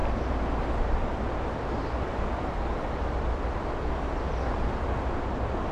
Pont de la Côte de Clermont, Côte de Clermont, Clermont-le-Fort, France - Côte de Clermon
river, bird, walker, water
Captation : ZOOMH6